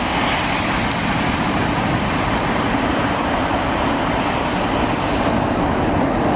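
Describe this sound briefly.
Boeing 737 BBJ's CFM56 turbofans running loud as the jet touches down and rolls out.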